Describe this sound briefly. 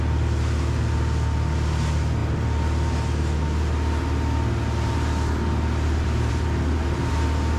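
A dive boat's engine running steadily at cruising speed as a constant low drone with a faint steady whine, under the rush of the churning wake.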